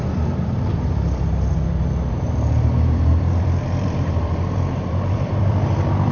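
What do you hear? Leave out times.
Caterpillar D6N crawler dozer's diesel engine running, its pitch rising and falling as the machine moves and turns.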